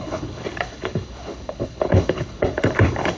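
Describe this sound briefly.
Plastic Lego bricks clicking and clattering as a Lego candy machine is handled, turned over and opened up, with small balls rattling about in it and in the hand.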